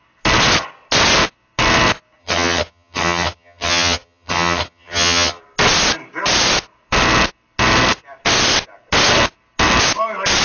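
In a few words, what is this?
static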